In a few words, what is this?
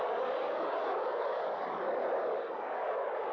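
aircraft engine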